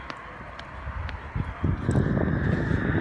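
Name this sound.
voice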